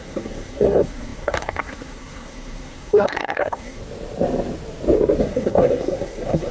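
Water heard through a submerged camera: muffled gurgling and sloshing in irregular bursts, the loudest about three seconds in.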